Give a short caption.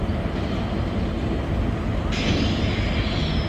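Freight train of grain hopper cars passing at a distance, with the steady low rumble of its diesel locomotives and rolling wheels.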